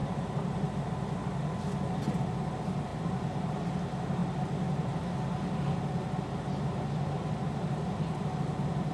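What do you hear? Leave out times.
Steady low hum of a JR West 221 series electric train standing before departure, with its onboard equipment running, heard inside the car. There is no change in pitch and no sound of it pulling away.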